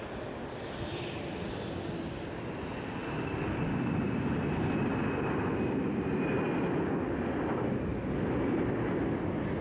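Boeing 747-400's four Pratt & Whitney turbofans at takeoff thrust as the jet lifts off and climbs out: a steady, dense jet-engine noise that grows louder about three and a half seconds in. A faint high whine falls slightly in pitch in the middle.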